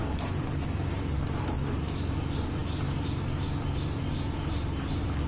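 Silicone spatula stirring and scraping thick almond-and-milk halwa paste around a non-stick pan, with faint clicks over a steady low hum. About halfway through, a quick run of about eight short, high chirps.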